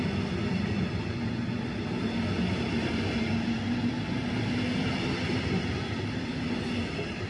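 DB Regio double-deck regional train pulling out of the station, its coaches rolling past with a steady rumble and a low hum. The sound fades near the end as the last coach clears the platform.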